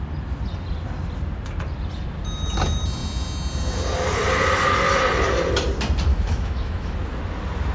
CHUV, Lausanne, Suisse - MetroM2 inside from CHUV to Flon
MetroM2_inside_from_CHUV_to_Flon
SCHOEPS MSTC 64 U, Sonosax préamp, Edirol R09
by Jean-Philippe Zwahlen
Vaud, Switzerland, 8 August 2017